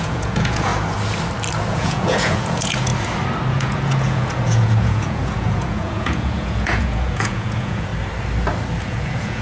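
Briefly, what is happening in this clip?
Small repair tools clicking and scraping against a smartphone's casing during disassembly: scattered sharp clicks with a few louder snaps, over a faint low hum.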